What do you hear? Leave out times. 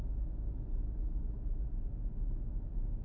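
Steady low rumble of engine and road noise inside a Toyota Fortuner's cabin as it drives along a highway.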